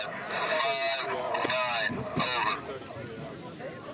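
Indistinct speech, mostly in the first three seconds, then quieter.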